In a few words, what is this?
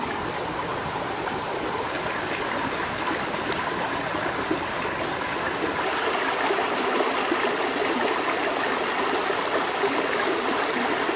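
stream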